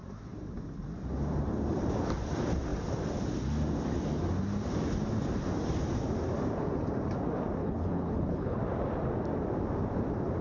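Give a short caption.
A 1999 Subaru Forester driving fast along a rough, muddy trail, heard first from inside the cabin with sharp knocks and rattles.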